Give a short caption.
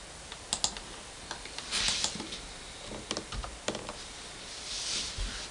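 Computer mouse and keyboard clicking at irregular intervals, with a couple of brief rustling noises in between.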